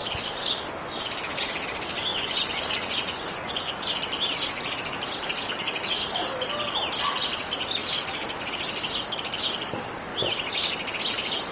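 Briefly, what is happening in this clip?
Small garden songbirds twittering continuously, a faint, fast high chatter with a few lower call notes mixed in.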